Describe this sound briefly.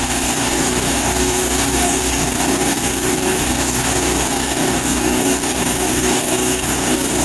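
Portable band sawmill's gasoline engine running at a steady speed while the band blade cuts through a cherry log, sawdust spraying from the cut.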